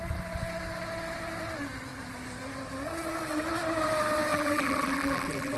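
Electric motor and propeller whine of a small fast-electric RC boat running at speed. It grows louder as the boat passes close, about two-thirds of the way through, then drops a little in pitch as the boat moves away.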